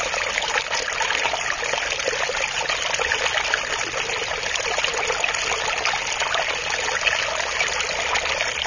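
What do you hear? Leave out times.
Shallow rocky stream trickling and babbling over and between stones, a steady close-up rush of water that is bright and hissy, with little low rumble.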